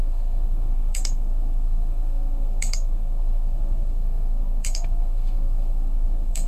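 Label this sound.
computer mouse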